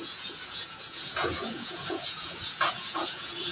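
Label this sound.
chalkboard eraser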